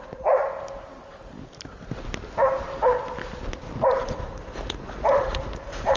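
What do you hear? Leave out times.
East Siberian Laika barking over and over: about fifteen short barks at an even pitch, many coming in pairs, with a few sharp snaps between them.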